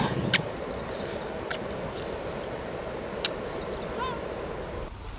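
Baby corn husks being stripped by hand, with a few sharp snaps, over a faint steady outdoor background. A short high chirping animal call, a quick falling series, comes about four seconds in.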